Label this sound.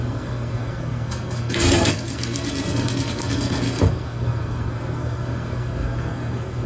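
sewing machine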